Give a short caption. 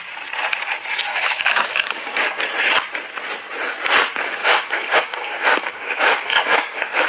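Refrozen ice chunks dusted in matcha milk powder being bitten and chewed close to a lapel microphone, a quick run of sharp crunches and crackles.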